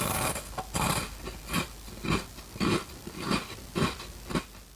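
Someone chewing crunchy fried rice crackers (agesen), a quiet crunch about twice a second that fades toward the end.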